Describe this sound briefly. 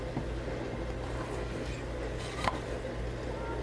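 Steady low hum with a few light clicks and knocks of a silicone spatula against plastic cups while soap batter is stirred and scraped.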